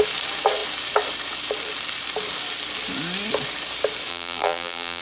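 Grape tomatoes, onions and garlic sizzling steadily in a pan of steak fat on low heat, with a utensil clicking against the pan about eight times as the vegetables are pushed aside to clear a space in the middle.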